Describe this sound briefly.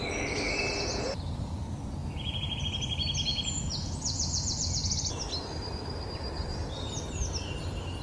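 Woodland birdsong at dawn: many overlapping songs, chirps and trills, fading in from silence over a steady low rumble.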